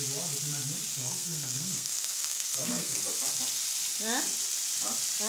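Peppers, tomatoes and mushrooms sizzling on a hot electric plancha griddle, a steady high hiss. Low voices are heard over it at the start, and short rising vocal sounds come near the end.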